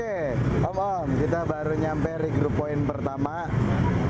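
People talking over a steady hum of road traffic.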